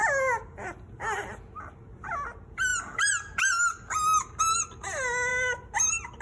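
Young bottle-fed puppies whimpering and crying: a string of short cries, then two longer wails near the end, the last one falling steadily in pitch.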